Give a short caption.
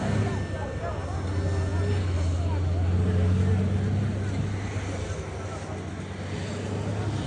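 MAN 6x6 Dakar rally truck's diesel engine working hard as it passes: its pitch climbs, drops.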